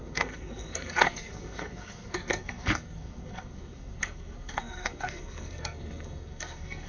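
A German Shepherd drinking from a paw-pedal step-on water fountain: a steady hiss of spraying water with irregular sharp splashes and clicks as it presses the pedal and laps at the jet.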